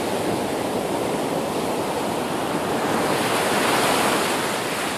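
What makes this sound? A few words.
ocean waves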